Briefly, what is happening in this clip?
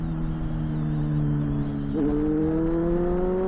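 Inline-four superbike engine running at a steady pace under heavy wind rush on the microphone.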